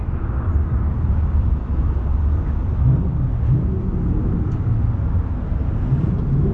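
Kawasaki sport bike engine idling and ticking over at walking pace, a steady low rumble with small changes in pitch as the throttle is touched.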